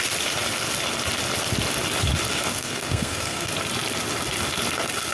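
Freshly added chopped onions sizzling in hot oil with whole spices in a pot, the tempering (tadka) for dal. A steady frying hiss that slowly eases, with a few faint crackles.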